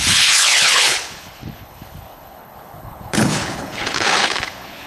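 A Zeus King Cobra 75-gram firework rocket launches with a loud rushing hiss that falls in pitch as it climbs. About two seconds later it bursts with a sharp bang, followed by about a second of crackle as the stars spread.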